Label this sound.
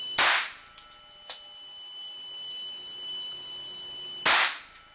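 pistol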